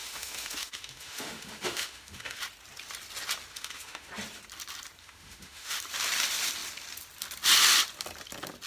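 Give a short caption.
Moss rustling and crinkling as it is pressed onto a chicken-wire form and bound on with binding wire.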